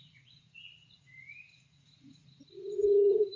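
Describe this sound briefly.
Emerald dove cooing.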